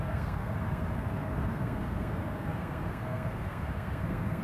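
Jet engines of a Boeing 787-9 airliner running, heard as a steady low rumble with a faint steady whine above it.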